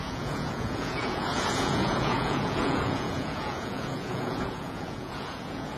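Steady rushing noise of the fast-flowing, flood-swollen Marikina River, mixed with wind on the microphone, swelling a little about one and a half seconds in.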